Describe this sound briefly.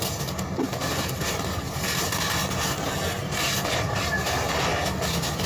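Dry red dirt chunks crushed and crumbled by hand, with sharp cracks as pieces snap and a gritty rustle of crumbs and powder falling into a plastic tub of loose dirt.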